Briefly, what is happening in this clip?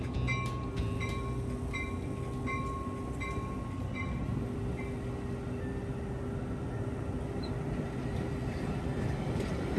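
Metra commuter train rolling past at close range, its stainless bilevel coaches clattering over the rail joints.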